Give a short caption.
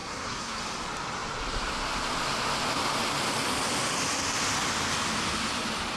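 Road traffic passing on a city street.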